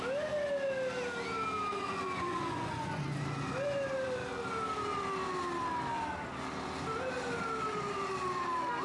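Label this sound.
fire truck siren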